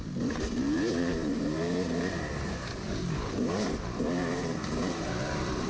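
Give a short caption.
Yamaha YZ250 two-stroke dirt bike engine, heard from the bike itself, revving up and dropping back again and again under changing throttle as it climbs and winds along the trail.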